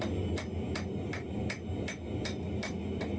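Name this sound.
hammer on anvil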